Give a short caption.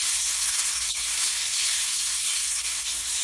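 Beef chuck roast searing in a very hot pan: a steady sizzle with faint scattered pops as its edges brown.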